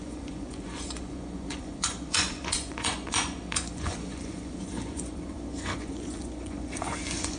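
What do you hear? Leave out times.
Kitchen knife filleting a morwong on a wooden cutting board: soft slicing and scraping as the blade works along the skin and rib bones.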